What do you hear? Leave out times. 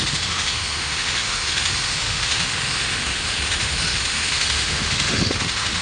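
Steady rumble of tractor and truck engines running nearby, with a murmur of voices and scattered short knocks and clatter.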